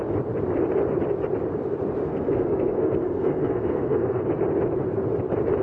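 Wind blowing across the camera microphone: a steady, loud rushing noise that flutters constantly, with no engine note in it.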